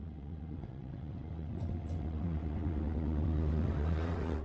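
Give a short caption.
Diesel train approaching and passing close beneath.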